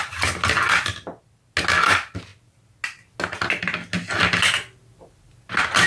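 Batteries being pushed into the battery housing of a WW2 BC-611 Handie Talkie radio: clicks and knocks in four short clusters, with pauses between.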